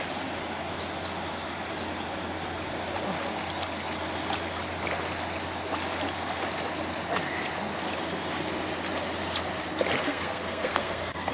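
Steady rush of moving river water, with a constant low hum beneath it and scattered small clicks and ticks.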